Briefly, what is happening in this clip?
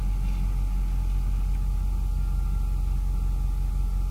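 Caterpillar D6D crawler dozer's six-cylinder diesel running steadily under load as the dozer pushes a large oak stump, a loud continuous low rumble.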